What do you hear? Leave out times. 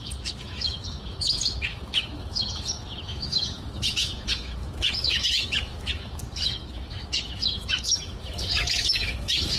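Eurasian tree sparrows chirping in many short, quick calls.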